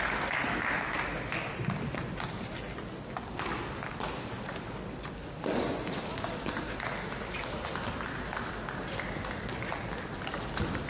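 Applause fading out, then sharp intermittent clicks of a table tennis ball striking the table and rubber paddles, over low arena crowd noise. The loudest click comes about five seconds in, as play resumes.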